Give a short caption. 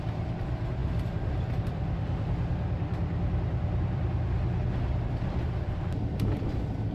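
Scania OmniCity single-deck bus heard from inside the passenger saloon while under way: a steady engine hum mixed with road noise.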